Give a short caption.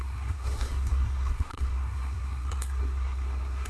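Scattered computer keyboard keystrokes and mouse clicks, irregularly spaced, over a steady low hum.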